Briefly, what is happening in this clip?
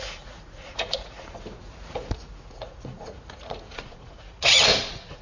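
Cordless impact driver run in a series of short bursts, tightening the mounting bolts of new flat idler pulleys on a mower deck. There are two clusters of bursts.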